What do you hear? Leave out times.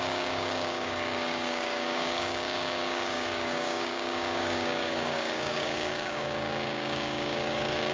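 Cadillac V8 engine of an old International pickup mud truck running steadily at low speed.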